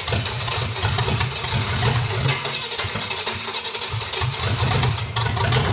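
Freshly assembled Chevrolet small-block V8 on an engine stand running steadily on its first start, kept running to prove the build, then shut off at the very end.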